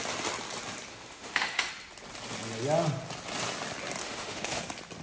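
Plastic bread bag crinkling as it is handled. A small bowl is set down on a glass tabletop with a sharp clink about one and a half seconds in.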